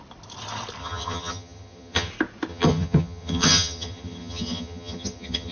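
Boiling water poured briefly from an electric kettle into a glass teapot to preheat it, followed by several sharp knocks and clicks as the kettle is set back down and the glass teapot is handled, the loudest knock in the middle.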